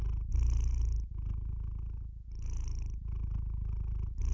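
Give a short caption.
Domestic cat purring steadily while asleep, close up.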